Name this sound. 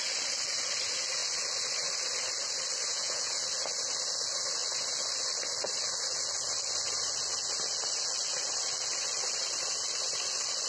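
frying food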